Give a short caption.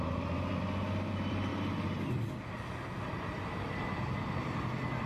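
A tow truck's engine running steadily.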